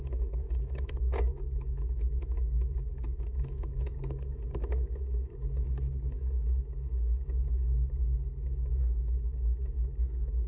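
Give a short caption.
Steady low rumble of riding noise from a road bike climbing on tarmac, wind and tyre rumble as picked up by the rider's own microphone.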